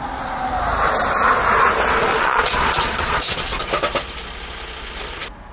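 Mercedes-Benz truck approaching and braking hard to an automatic emergency stop just behind a dummy target car. The vehicle noise builds, and a tone falls as the truck slows. A run of short, sharp hissing bursts comes through the stop, then the sound cuts off suddenly near the end.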